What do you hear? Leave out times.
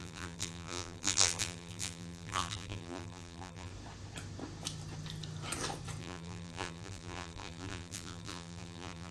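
Close-miked eating sounds of soy-marinated prawns.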